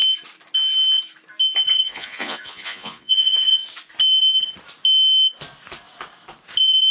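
Smoke alarm sounding its high-pitched beep in repeated groups of three, the standard evacuation pattern, set off by smoke from paper burning on the table. Rustling and clattering of people moving about fill the pauses between groups.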